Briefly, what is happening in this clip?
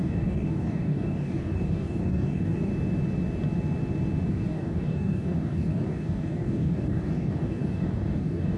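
Steady cabin roar inside a Boeing 787-9 on final approach, from airflow and its Rolls-Royce Trent 1000 engines.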